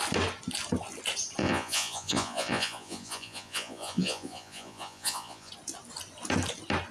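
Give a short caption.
A person chewing food close to the microphone.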